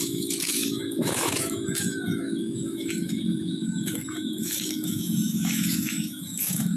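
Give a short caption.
Scattered rustling and crackling from close hand handling.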